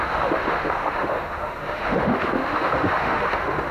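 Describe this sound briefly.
Shallow water splashing and sloshing irregularly as a big Saint Bernard leaps and bounds through it, with a person wading alongside.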